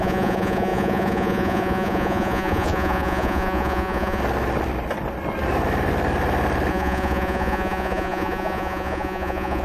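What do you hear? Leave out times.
2007 Honda VTX 1300R V-twin running under way through Hard Krome K2 exhaust pipes fitted with Michael's Resonators.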